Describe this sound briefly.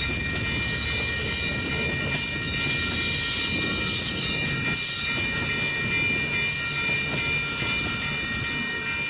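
Amtrak Capitol Corridor bilevel passenger cars rolling past a grade crossing.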